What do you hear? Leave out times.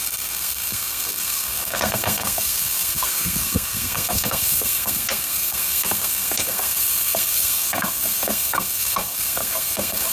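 Sliced mushrooms sizzling in butter and oil in a frying pan, with a steady hiss. A wooden spatula stirs and scrapes them against the pan in irregular clicking strokes, which pause briefly a couple of times.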